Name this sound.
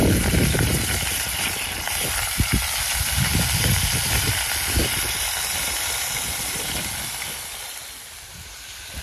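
frying meat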